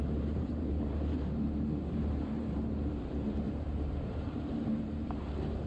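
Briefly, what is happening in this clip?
Yamaha FX HO WaveRunner jet ski engine running under way across the water, with hull and spray noise.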